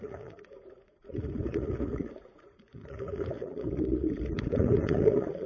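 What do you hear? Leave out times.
Scuba divers breathing out through their regulators underwater.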